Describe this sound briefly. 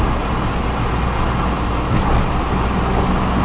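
Autorickshaw engine running steadily while the vehicle drives along, heard from inside the cabin, with a constant rush of road noise.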